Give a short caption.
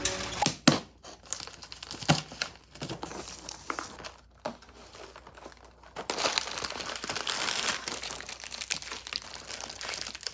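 Crumpled kraft packing paper and plastic wrappers crinkling and rustling as a cardboard box is unpacked by hand, in irregular bursts with a few sharp clicks.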